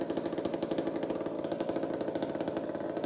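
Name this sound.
chainsaw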